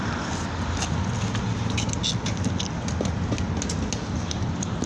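Steady low rumble of road traffic, with many small crackling clicks from the phone being moved and handled.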